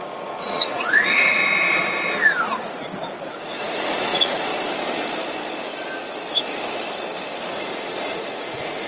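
Busy exhibition-hall din of crowd chatter. About half a second in, a short multi-tone mechanical whine rises, holds for about a second and falls away.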